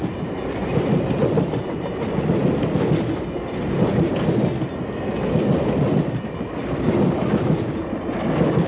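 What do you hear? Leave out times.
Amtrak passenger train's bi-level stainless-steel cars passing close by.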